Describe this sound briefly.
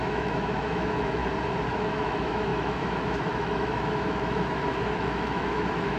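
Newag Griffin EU160 electric locomotive standing at the platform, its blowers and electrical equipment running with a steady hum and a few held tones.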